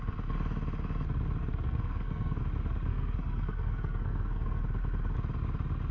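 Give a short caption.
Kawasaki KX250F four-stroke single-cylinder motocross engine, heard on board, running hard and revving with the throttle.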